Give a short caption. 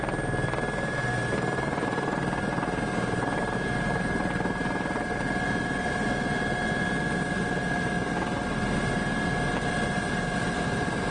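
Helicopter engine and rotor heard from inside the cabin on the approach to land.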